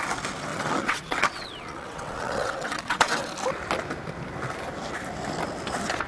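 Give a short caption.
Skateboard wheels rolling over concrete, broken by several sharp clacks of the board striking the ground and ledges.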